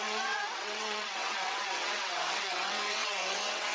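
Two-stroke chainsaw engine running loud, its pitch wavering up and down as it is revved.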